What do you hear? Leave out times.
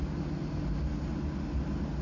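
Cabin noise of a Boeing 737-900 taxiing after landing: a steady low rumble from its CFM56 engines at idle.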